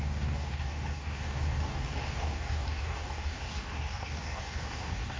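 Shallow creek water flowing steadily, with a steady low rumble underneath.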